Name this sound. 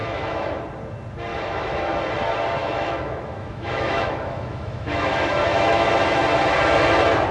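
train horn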